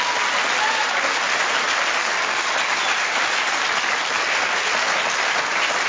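Studio audience applauding steadily, a dense even clapping that holds at the same level throughout.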